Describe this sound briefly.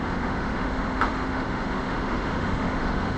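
Czech Railways class 471 electric multiple unit running along the line with a steady hum and rail noise.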